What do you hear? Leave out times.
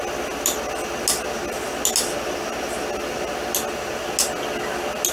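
About a dozen sharp, light clicks at irregular intervals, several in quick pairs, against a quiet room.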